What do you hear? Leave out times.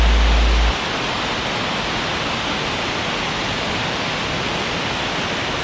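Steady rush of a creek running far below in a canyon, an even hiss that does not change.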